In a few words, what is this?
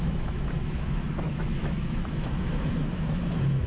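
car interior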